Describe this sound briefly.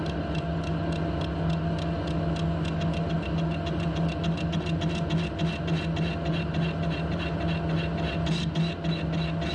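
Harrison lathe turning a rough casting with a carbide cutter.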